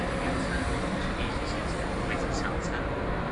Taipei Station, Taipei city, Taiwan - soundwalk
Taipei City, Zhongzheng District, 台北車站(東三)(下客)